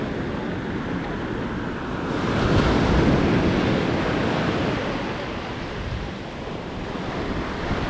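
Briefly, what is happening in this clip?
Small ocean waves breaking and washing up over a flat rock shelf at the water's edge.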